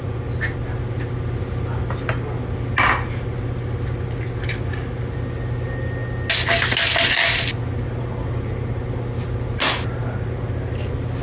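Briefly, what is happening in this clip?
A metal spoon and small glass bowls clinking, with knocks on a stone countertop.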